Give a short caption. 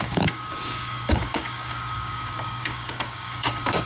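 Samsung DVD/VCR combo being stopped and set to rewind a VHS tape.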